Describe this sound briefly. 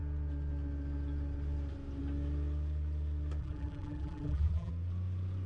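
Case IH tractor's diesel engine running steadily under load while pulling a disk through corn stalks.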